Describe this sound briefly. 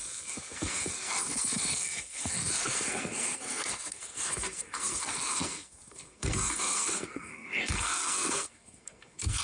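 Snow brush sweeping snow off a pickup truck's window and door in irregular strokes, with bristles brushing and scraping over glass and paint and the odd sharp knock of the brush head against the body.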